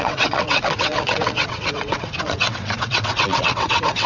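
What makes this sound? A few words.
knife scraping wood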